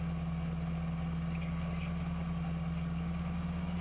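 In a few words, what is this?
aircraft engine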